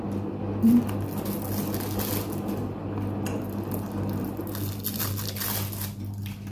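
Close-up eating sounds: chewing and fingers handling a plate of som tam noodles, with two spells of louder rustling about one and five seconds in, over a steady low hum.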